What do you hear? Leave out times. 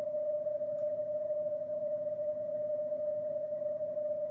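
Icom IC-775DSP transceiver keyed up in CW mode: a click, a sharper relay click.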